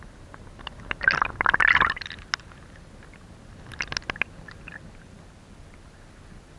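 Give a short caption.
Stream water gurgling and lapping against a half-submerged camera.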